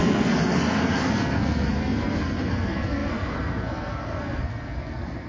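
Jet engines of a Gol Boeing 737 climbing out after takeoff, a steady noise that fades as the airliner draws away, its higher tones dying first.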